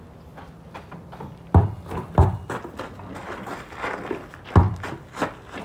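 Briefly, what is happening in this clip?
A basketball bouncing on hard ground as it is played.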